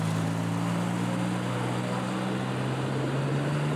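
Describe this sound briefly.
Sports car engines as cars drive off one after another.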